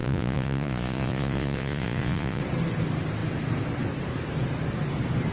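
Steady traffic and road noise heard from inside a slowly moving car: a low engine hum under an even hiss of tyres on the wet road.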